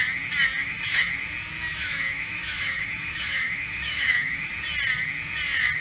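Flexible-shaft rotary tool running at high speed with a small buffing wheel worked along a steel shear blade: a steady high whine whose pitch dips with each pass as the wheel is pressed into the metal, with a short hiss of the wheel on the steel at each stroke.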